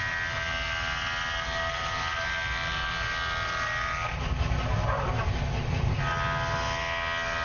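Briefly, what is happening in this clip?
Jointer (buzz planer) running with a steady, loud whine as the ash oar blank is planed across its cutterhead.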